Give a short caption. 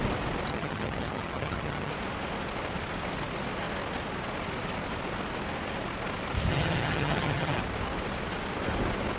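A steady, even rushing noise with several brief low rumbles.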